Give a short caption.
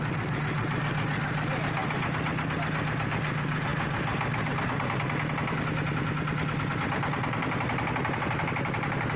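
Engine of a homemade 4x4 plantation hauler running steadily and loud, heard close up by its belt-driven drivetrain.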